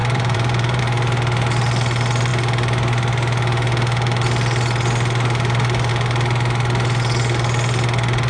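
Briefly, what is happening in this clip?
A steady, unchanging low mechanical hum with an even hiss over it, like a small motor running.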